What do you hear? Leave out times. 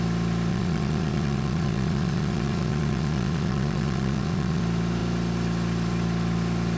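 Porsche 996 911 Turbo's 3.6-litre twin-turbo flat-six just after start-up.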